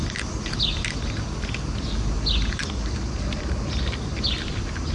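A cat crunching dry kibble, with a few sharp crunches spread through, while a bird gives several short falling chirps. A steady low rumble runs underneath.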